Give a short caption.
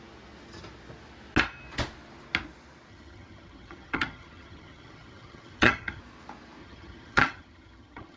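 Kitchen clatter of cookware and utensils.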